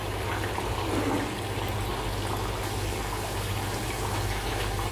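A bhatura deep-frying in hot oil in an iron kadai: a steady sizzling and bubbling of the oil.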